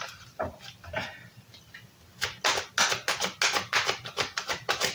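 A deck of mermaid oracle cards being shuffled by hand: a few soft taps at first, then from about two and a half seconds in a quick run of card flicks and snaps, about five a second.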